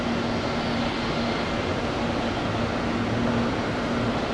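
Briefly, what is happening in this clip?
Steady airport ambience: an even rushing noise of jet engines running across the airfield, with a constant low hum.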